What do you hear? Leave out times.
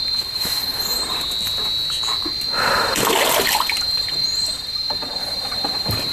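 Insects in the swamp forest chirring steadily at one high pitch, with a few brief knocks and rustles from handling in the wooden boat.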